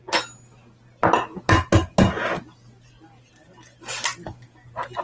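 Eggs knocked against a clear glass mixing bowl to crack them: four sharp clinks in quick succession about a second in, then softer clinks near the end.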